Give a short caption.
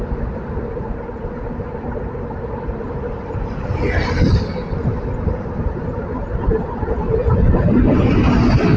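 Steady engine and road noise of a car driving, heard from inside the car.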